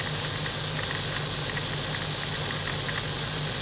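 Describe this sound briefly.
Microlight aircraft's engine and propeller running steadily, very loud, a constant low drone with a steady high-pitched whine over it.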